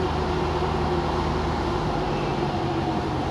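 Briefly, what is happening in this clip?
Cockpit noise of a 1948 Cessna 170's six-cylinder Continental engine and propeller in cruise on approach, a steady drone heard inside the cabin.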